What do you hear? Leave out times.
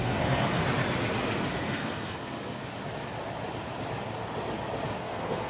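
Diesel locomotive's air horn blowing as an express train approaches.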